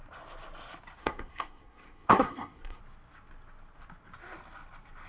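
Hands opening and handling a cardboard trading-card box and a hard plastic card case: rustling and light clicks, with one sharp knock about two seconds in.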